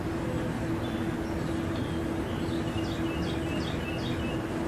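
A small bird chirping a quick run of five or six short falling notes in the middle, over a steady low background hum.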